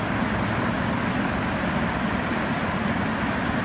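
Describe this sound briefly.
Steady in-flight noise of helicopter rotor and turbine engines, from an H225M Caracal flying close by.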